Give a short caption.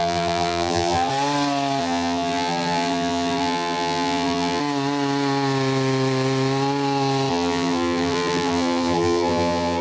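Two-stroke chainsaw cutting into a large tree trunk at high revs. The engine note sags again and again as the chain bites and loads up.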